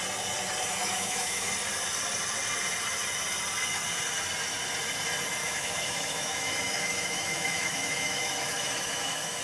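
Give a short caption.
Water rushing through a just-opened inlet ball valve and supply line into a drained electric water heater tank: a steady hiss as the tank fills.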